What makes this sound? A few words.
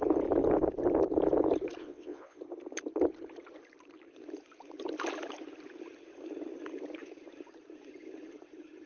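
wind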